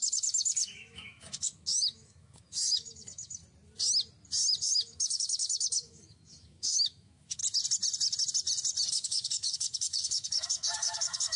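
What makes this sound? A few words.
sunbird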